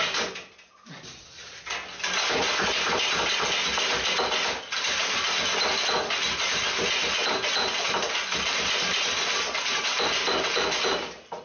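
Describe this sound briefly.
Homemade hand-cranked bicycle helve power hammer running.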